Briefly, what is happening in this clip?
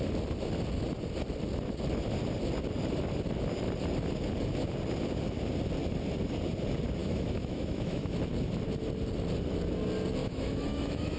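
2003 Mustang SVT Cobra's supercharged V8, with its MAC exhaust, running hard on track under a heavy rush of wind and road noise.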